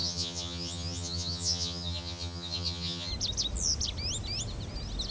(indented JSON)
{
  "title": "Beaver Pond, Kanata, Ontario, Canada",
  "date": "2010-07-18 11:15:00",
  "description": "World Listening Day, WLD, Beaver Pond, South March Highlands, birds, crickets",
  "latitude": "45.33",
  "longitude": "-75.92",
  "altitude": "93",
  "timezone": "Canada/Eastern"
}